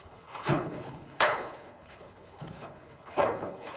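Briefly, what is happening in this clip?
Hammer blows on rusted sheet metal, a quick irregular series of strikes each ringing briefly, knocking out an old floor pan.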